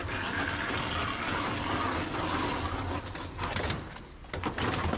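Scrap being handled onto a junk-laden trailer: scuffing and rustling, then a quick run of metal clanks and rattles starting just under three and a half seconds in, over a steady low engine hum from the truck.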